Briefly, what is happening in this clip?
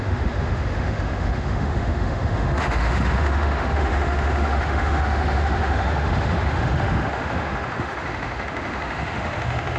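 Cockshutt 1850 tractor engine running, its sound rising and falling a few times.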